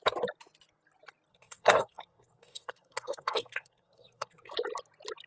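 Thick corn fritter batter being stirred in a ceramic bowl with a spatula: irregular wet squelches and light clinks, with one sharper knock about one and a half seconds in.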